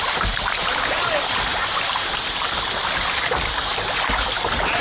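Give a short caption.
River water rushing steadily over shallow rapids around a plastic sit-on-top kayak, with irregular splashes and knocks against the hull.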